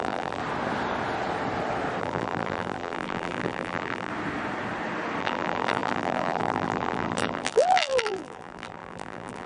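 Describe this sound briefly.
Steady rushing noise of road traffic passing on the bridge.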